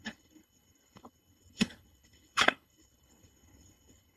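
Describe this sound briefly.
A plastic spatula spreading thick custard over bread slices in a glass baking dish: soft scraping with a few short knocks against the glass.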